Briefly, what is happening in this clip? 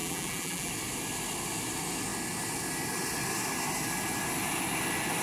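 Cessna twin-turbofan business jet landing and rolling out along the runway.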